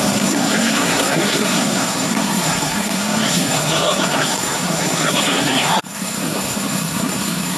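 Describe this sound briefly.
Motorcycle engines running and revving, rising and falling, over the steady rush of floodwater pouring across a road.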